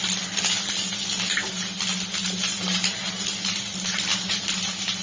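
Fried peanuts being tipped onto poha in a steel pan: faint, scattered soft ticks over a steady low hum and light hiss.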